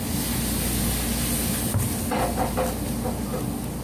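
Handling noise from a trading card in a clear plastic holder rubbed close to the microphone: a steady hiss for about two seconds, a single click, then quieter rustling.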